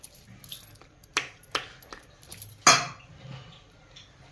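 Metal ladle clinking and knocking against a large cooking pot of biryani rice: a handful of sharp clinks, the loudest about three seconds in.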